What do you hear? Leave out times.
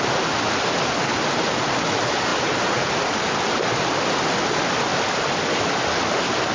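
Water falling rapidly underground: a steady, even rush of falling water.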